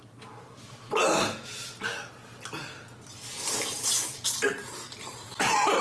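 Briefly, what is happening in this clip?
A man coughing several times and breathing hard, a reaction to the burning heat of extra-spicy ramen.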